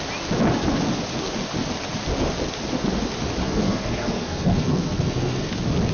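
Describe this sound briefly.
Heavy downpour of rain.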